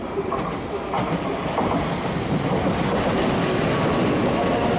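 N700A Shinkansen train running in along the platform, its wheel and running noise growing steadily louder as the cars come past close by.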